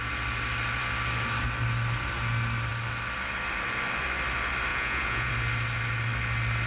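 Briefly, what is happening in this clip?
Paramotor engine and propeller running steadily at cruise power in flight: a constant low drone with a high whine over it.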